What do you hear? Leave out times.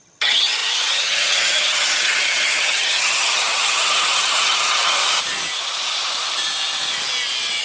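Angle grinder with a cutting disc running against a rusty steel I-beam.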